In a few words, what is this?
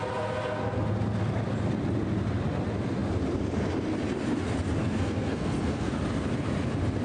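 freight train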